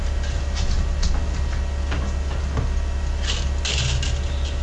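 3D printer extruder's stepper motor slowly feeding filament during an extrusion calibration run: a faint steady tone with light, irregular ticks. About four seconds in comes a brief rustle of the plastic filament spool being handled.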